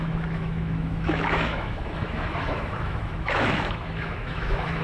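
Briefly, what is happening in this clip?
Small waves washing and splashing against a concrete seawall step.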